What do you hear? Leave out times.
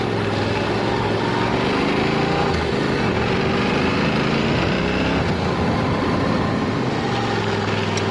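Yamaha Ténéré 700's parallel-twin engine running under way on the move, its note rising and falling several times as the revs change.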